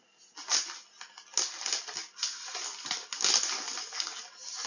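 Foil crisp bag of Lorenz Naturals being handled after opening: a run of irregular crinkling and crackling, with short pauses between the bursts.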